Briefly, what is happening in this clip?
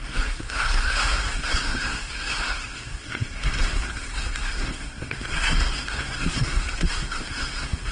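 Skis scraping and hissing over packed snow on a downhill run, with wind noise on the camera microphone and occasional sharp knocks as the skis and camera take bumps. Fairly faint.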